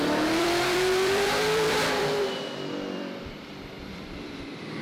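Twin-turbo C8 Corvette V8 at full throttle on a chassis dyno, revs climbing steadily to the top of the pull on about 22 psi of boost. About two and a half seconds in the throttle closes, and the engine and rollers wind down. This is a pull of over 1,200 horsepower.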